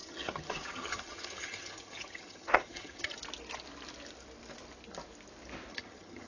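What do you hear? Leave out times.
Wooden spoon stirring beans in tomato sauce in a clay güveç pot, over a soft steady sizzle of the simmering stew.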